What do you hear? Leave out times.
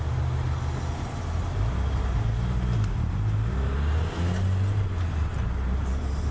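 Small car's engine heard from inside the cabin, pulling away from a stop and accelerating; its low drone steps up and down in pitch as it goes through the gears, over road noise.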